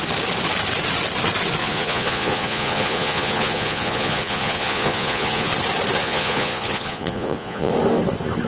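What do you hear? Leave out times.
Iron Man 5 Minute Safari ground fountain firework burning, with a steady loud hiss and dense crackling of sparks.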